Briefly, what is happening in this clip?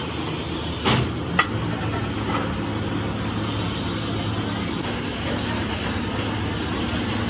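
Hydraulic press running with a steady low hum as its ram presses down on a bent hydraulic cylinder rod to straighten it.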